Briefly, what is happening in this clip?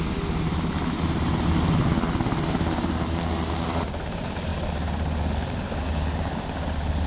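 UH-60 Black Hawk helicopters, their rotors and twin turbine engines running steadily as they hover and fly. The sound changes abruptly to a different take several times.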